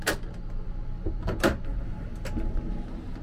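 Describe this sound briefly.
Sliding door of a sleeper-train compartment being unlatched with its lever handle and slid open.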